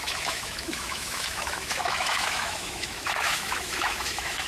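Hands sloshing and splashing through shallow muddy water while groping for fish, with scattered small splashes and drips and two louder splashy stretches, about two seconds and three seconds in.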